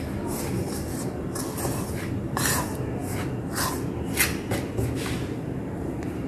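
Spoon scraping and stirring hot rice-flour dough in a bowl: a run of short, irregular scrapes.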